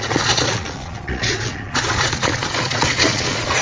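Plastic bubble wrap crinkling and rustling in the hands as a small boxed figurine is lifted out and unwrapped. It makes soft, irregular crackles.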